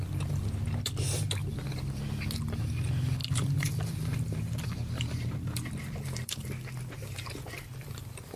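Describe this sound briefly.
Close-up eating sounds: men chewing and biting boiled organ meat, with scattered clicks and scrapes of knives cutting on the plates. A low steady drone runs underneath.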